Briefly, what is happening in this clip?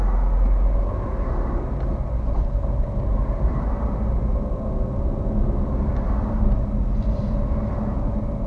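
Low engine and tyre rumble heard inside a car's cabin as it moves off in city traffic and drives along.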